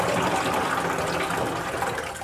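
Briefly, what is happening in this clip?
Liquid poured from a container into a copper backpack sprayer's tank.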